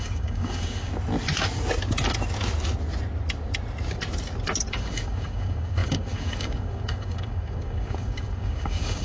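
Small plastic-and-metal clicks and rattles of a fuse tap and its wires being handled and pushed into a car's under-dash fuse box, with a sharp click about a second in, over a steady low hum.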